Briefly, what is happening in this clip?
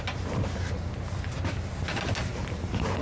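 O-Train diesel railcar's steady low rumble, with scattered clicks and knocks.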